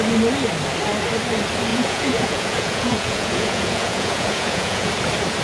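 Steady rush of a clear mountain stream tumbling over boulders below a small waterfall.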